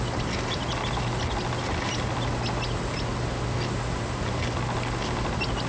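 Quail chicks peeping faintly: short, high, scattered cheeps and ticks over a steady low hum.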